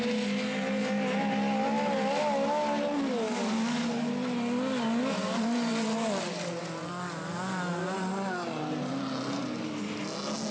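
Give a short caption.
Several autocross touring-car engines revving hard at once, their pitch rising and falling with throttle and gear changes as the cars race over loose dirt.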